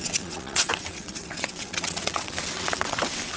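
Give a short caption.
Pink reformed gym chalk crumbled and crushed by hand over a bowl of loose chalk powder: a dense run of dry crackly crunches and clicks with soft powdery sifting between them.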